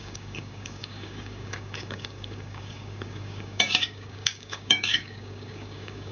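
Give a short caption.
Metal fork and spoon clinking and scraping on ceramic plates while noodles and rice are served and eaten. Sharp clinks come in clusters.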